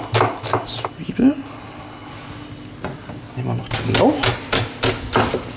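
Chef's knife chopping a red onion on a plastic cutting board: about three sharp knocks a second, a pause of two or three seconds, then quicker chopping near the end.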